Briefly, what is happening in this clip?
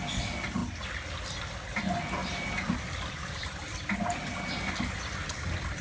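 Shower head running steadily, its spray of water splashing onto a wet dog and into a plastic tub.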